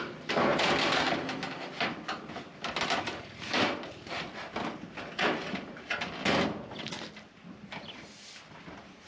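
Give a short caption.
Ribbed steel siding panel being handled and pushed into place against wooden wall framing: repeated knocks, bumps and rattles of the sheet metal flexing and striking the wood.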